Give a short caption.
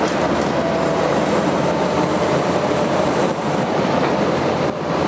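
Liebherr R 944 C crawler excavator working brick demolition rubble: its diesel engine runs steadily under load with hydraulic whine, over clanking and rattling of the bucket and debris.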